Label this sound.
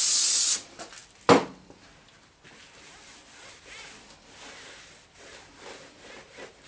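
spray can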